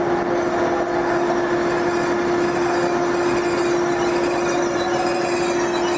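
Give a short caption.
Train moving with its steel wheels squealing against the rails: several steady high-pitched tones at once over rolling noise.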